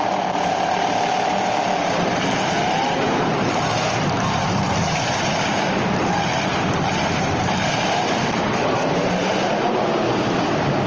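Several demolition derby cars' engines running at high revs as the cars push against each other, their pitch rising and falling, in a loud continuous din.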